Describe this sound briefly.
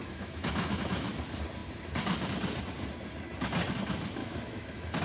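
Diesel-hauled CN freight train passing close by.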